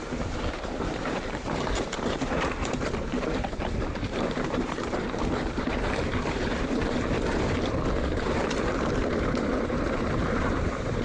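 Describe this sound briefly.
Wind buffeting the microphone while a mountain bike rolls along a rough trail: a steady rushing noise with many small clicks and knocks from the tyres and bike over the ground.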